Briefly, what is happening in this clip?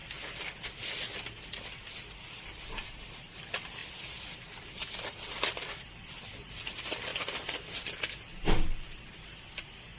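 Sheets of calligraphy rice paper being handled and shifted: scattered rustles and light taps.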